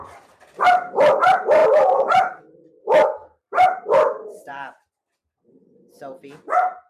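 A dog barking repeatedly indoors: about a dozen sharp barks in quick succession, a short pause, then a few more barks near the end.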